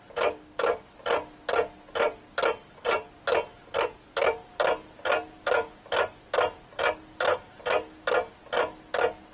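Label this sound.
ticking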